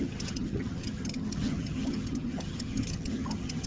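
A spinning reel clicking in quick, irregular runs of ticks while a hooked trout is played in. Under the clicks runs a steady low rumble of wind on the microphone.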